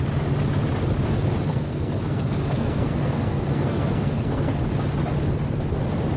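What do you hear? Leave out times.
Class 55 Deltic diesel locomotives' Napier Deltic two-stroke opposed-piston engines running under way, with a steady low drone and wheel and rail noise.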